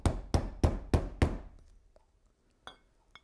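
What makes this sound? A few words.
hammer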